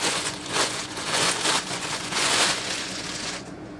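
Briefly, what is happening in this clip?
Clear plastic packaging bag crinkling and rustling as a folded T-shirt is unwrapped and pulled out.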